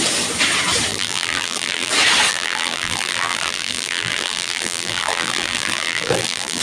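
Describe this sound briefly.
Water spraying from a garden hose onto a sow and the wet concrete floor of a pig pen: a steady rushing hiss of spray and splashing.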